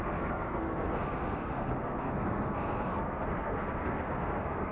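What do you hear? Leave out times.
Steady wind rush on the microphone and road noise from a fat-tire e-bike rolling on asphalt at speed.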